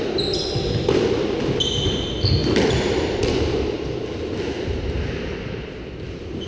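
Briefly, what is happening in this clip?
A squash rally.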